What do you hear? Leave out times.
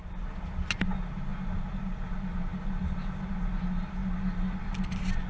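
Tyne & Wear Metro train running along the track, heard from the cab.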